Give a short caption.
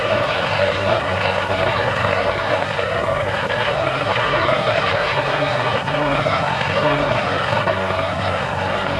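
Antique farm tractor engine running steadily under heavy load as it drags a weight-transfer pulling sled.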